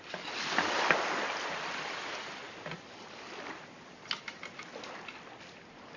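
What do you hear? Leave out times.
Water sloshing and splashing in uneven surges, with scattered sharp clicks and knocks.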